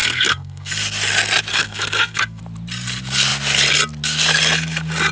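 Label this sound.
scraping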